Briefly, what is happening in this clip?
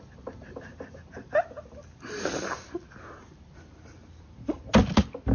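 A teenage girl crying: short sobs and sniffling breaths.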